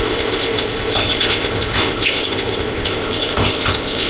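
Boiled eggs sizzling in hot mustard oil in a kadhai: a steady frying hiss, with a few short clicks of a steel spatula against the pan as the eggs are lifted out. A steady faint hum runs underneath.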